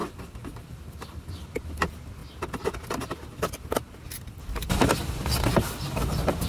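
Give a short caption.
Hands working on a scooter's plastic parts.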